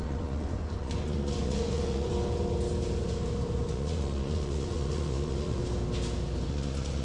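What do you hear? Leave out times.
Concrete mixer truck's diesel engine running steadily: a loud low rumble with a few faint whining tones above it.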